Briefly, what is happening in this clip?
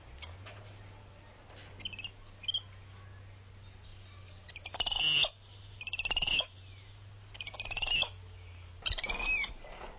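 Spider monkeys calling.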